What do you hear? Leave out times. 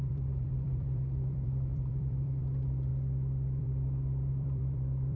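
Car driving along a highway.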